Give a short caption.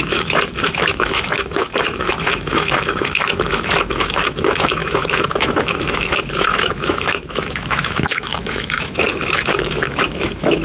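Close-miked chewing of a large mouthful of gimbap (seaweed-wrapped rice roll), with many small sharp crackles and wet mouth sounds throughout.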